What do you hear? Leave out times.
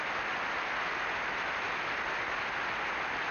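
Large arena crowd applauding, a dense steady applause that slowly fades.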